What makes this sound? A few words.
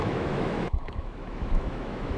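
ocean waves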